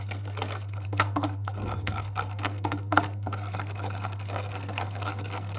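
Wire whisk beating crepe batter in a plastic container: a fast, irregular run of clicks and scrapes as the wires strike the sides and bottom of the tub. A steady low hum runs underneath.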